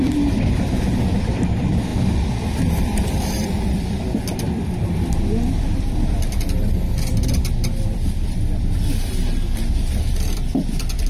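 Cabin noise of a JR West 221 series electric train slowing into a station: a steady low rumble of wheels and running gear. A hum stops about half a second in, and a single sharp knock comes near the end as the train nears a stop.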